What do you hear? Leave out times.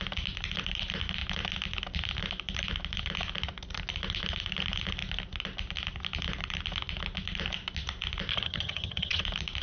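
Typing on a Cannon Keys Chimera65 gasket-mount 65% keyboard with lubed Marshmallow linear switches, an FR4 plate and GMK keycaps.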